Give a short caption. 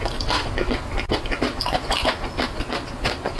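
Close-miked biting and chewing of a frozen chocolate-coated banana on a stick. The hard chocolate shell and crushed peanuts crunch with many quick sharp cracks all through.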